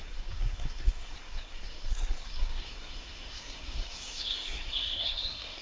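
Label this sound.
bird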